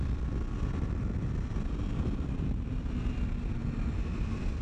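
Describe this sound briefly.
Kawasaki Ninja 300 parallel-twin engine pulling away from a stop.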